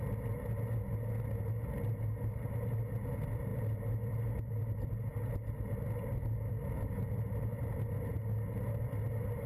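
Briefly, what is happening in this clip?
Steady, loud rumble of a bicycle riding on wet pavement, picked up by a handlebar-mounted GoPro Hero 2: wind and road vibration through the mount.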